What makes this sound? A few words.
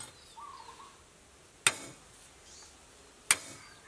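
chopping board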